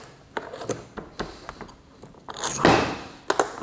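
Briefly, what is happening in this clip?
A string of knocks, clunks and scrapes as the metal body of a Schmidt Thompson Valve II and its base bolts are handled and set down on a table while the valve's base is taken off.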